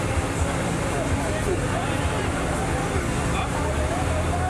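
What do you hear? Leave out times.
A car engine idling steadily, with people talking in the background.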